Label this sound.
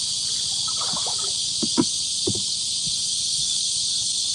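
insects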